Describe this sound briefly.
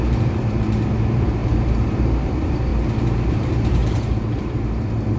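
Inside a Volvo B12BLE diesel city bus under way: the engine and drivetrain running with road rumble, the engine note shifting as the bus changes speed.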